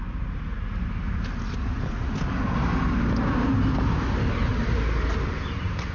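A car passing by, its noise swelling to a peak about four seconds in and then fading, over a steady low rumble.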